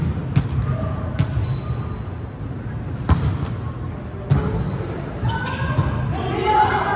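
Indoor volleyball rally: a few sharp smacks of the ball being hit and passed in the first half, then players calling out to each other, loudest near the end, all echoing in the large gym.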